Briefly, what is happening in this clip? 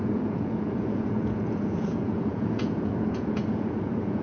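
Steady droning hum with a low tone in it.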